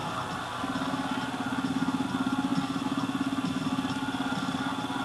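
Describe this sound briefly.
Vehicle engine running in a TV movie soundtrack, heard through the TV's speaker.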